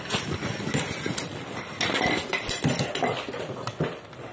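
Irregular light metallic clicks and clinks, a dozen or so sharp knocks from bicycle parts being handled during tyre fitting.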